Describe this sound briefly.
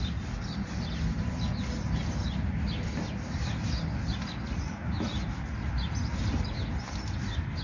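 Small birds chirping in short, repeated calls over a low, steady rumble.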